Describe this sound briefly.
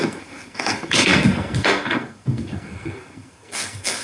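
Several loud rustles and bumps from a kitten at play on a wooden floor among plastic bags, together with handling noise from the moving phone.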